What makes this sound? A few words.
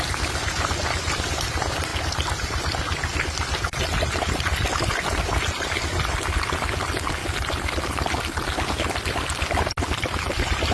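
frying oil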